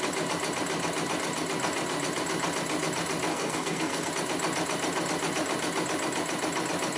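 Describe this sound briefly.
Computerized embroidery machine stitching a design, its needle running at a fast, even rate, with a few light clicks along the way.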